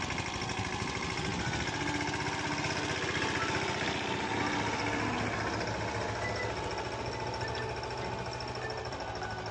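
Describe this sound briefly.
Mahindra Yuvraj 215 NXT mini tractor's single-cylinder diesel engine running steadily, pulling a cultivator through tilled soil.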